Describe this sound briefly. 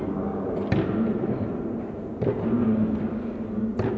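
Tennis ball struck by rackets in a doubles rally.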